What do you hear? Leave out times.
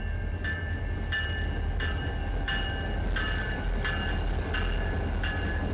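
Two EMD SD40-2 diesel locomotives passing slowly, their 16-cylinder engines making a steady low rumble.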